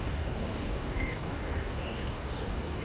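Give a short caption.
Outdoor valley ambience.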